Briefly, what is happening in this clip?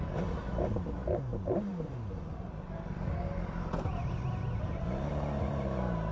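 Motorcycle engine at low speed: the inline-four of a BMW S1000XR rolling slowly.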